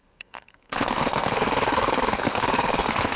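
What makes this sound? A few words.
paintball marker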